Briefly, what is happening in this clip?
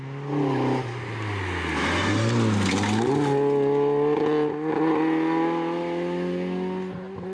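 Opel Kadett GSi rally car's engine revving hard, its pitch climbing and dropping through gear changes as the car drives flat out past the camera several times.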